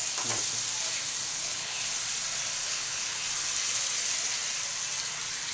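Steady sizzle of spiced raw-mango masala in a hot frying pan while a bowl of water is poured in.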